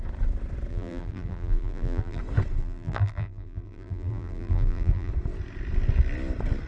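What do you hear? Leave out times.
Dirt bike engine ridden hard, its revs rising and falling with the throttle and gear changes, heard from a camera on the bike with heavy wind rumble. Short knocks and clatter come from the bike hitting ruts and bumps.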